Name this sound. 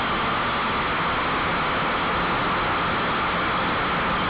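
quadcopter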